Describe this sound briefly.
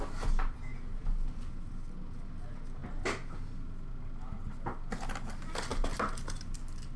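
Hockey card blaster boxes and foil card packs being torn open by hand: scattered crinkling of wrappers and soft clicks of cardboard and cards.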